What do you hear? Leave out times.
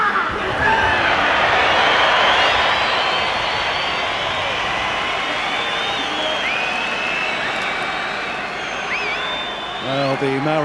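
Māori All Blacks rugby team performing a haka.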